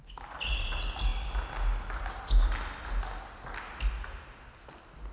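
Sports shoes squeaking on the rubber court floor as table tennis players move about, a string of short high squeaks starting just under half a second in, with a few sharper knocks among them, the loudest about two and a half seconds in.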